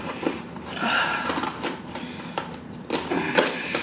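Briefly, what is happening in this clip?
Clear plastic dome lid of a black plastic takeout container crackling and clicking as it is pried off by hand, in irregular snaps and crinkles.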